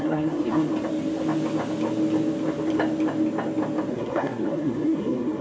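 Laboratory fume hood blower running with a steady, droning hum, with irregular small clicks over it.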